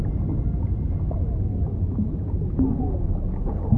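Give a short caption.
Underwater ambience: a steady, muffled low rumble with scattered bubble blips that glide down in pitch.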